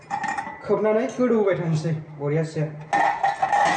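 Steel cookware clanking, metal on metal with a ringing clink, starting about three seconds in after a voice.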